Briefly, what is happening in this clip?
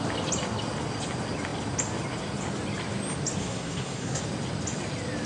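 Outdoor birdsong.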